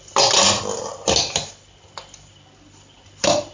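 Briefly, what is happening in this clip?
A metal spoon scraping and turning cooked rice mixed with roasted peanuts against a stainless steel bowl. It comes in three bouts of scraping with short pauses between.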